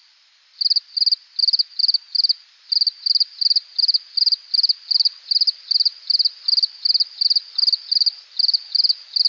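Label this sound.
cricket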